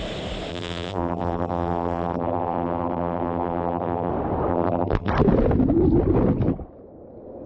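Monsoon-swollen rocky stream rushing over boulders, a steady noise of white water. A little past halfway it grows louder with some clattering for about a second and a half, then drops sharply and swells back.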